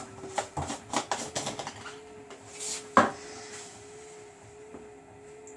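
Samsung WW11BB704DGW front-loading washing machine running its wash, the motor giving a steady whine as the drum turns. Laundry tumbles in the drum with scattered clicks and knocks in the first half, and one sharper knock about three seconds in.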